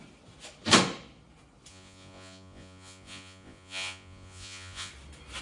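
Plywood shipping-crate lid handled and set down, with one loud knock about half a second in. Then a few softer bumps and rustles as foam packing sheets are lifted out of the crate.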